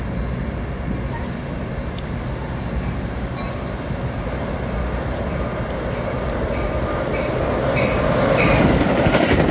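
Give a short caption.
Metra commuter train of stainless-steel bilevel gallery cars passing close by at speed: a rumble that builds.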